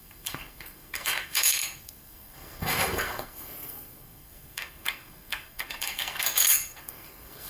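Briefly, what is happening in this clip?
Crossbow bolts being pushed into the Adderini crossbow's magazine, a little tight because it is new: a run of irregular sharp clicks and clacks with a few short scraping slides.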